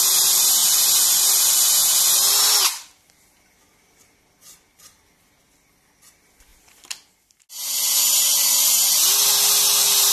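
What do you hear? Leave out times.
Power drill boring into a wooden plank with a carbon-steel countersink wood bit, its motor whining steadily.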